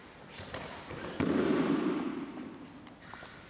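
Sharp slap and heavy thud of a body hitting the dojo mats about a second in: an aikido breakfall (ukemi) as the partner is thrown during a kata. The low rumble of the mat fades over about a second.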